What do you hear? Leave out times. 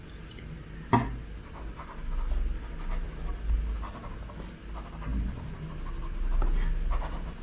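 Medium-point nib of an ebonite fountain pen writing a line of handwriting on 90 GSM paper: faint, irregular strokes with a few small taps. The nib is smooth and wet-flowing.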